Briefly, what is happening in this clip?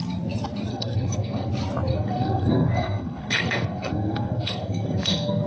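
Someone eating roast pig (lechon) by hand.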